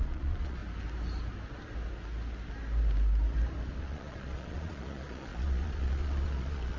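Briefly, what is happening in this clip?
Rainy city street ambience: an even hiss of rain mixed with passing traffic.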